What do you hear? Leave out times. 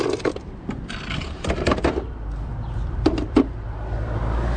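Wooden furniture parts and scrap being handled and put down.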